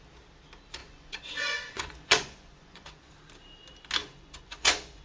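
Plastic snap-in clips of a Dell Inspiron laptop's palmrest clicking and snapping loose as a screwdriver pries it up from the base: several sharp snaps, the loudest about two seconds in, with a brief plastic creak just before it.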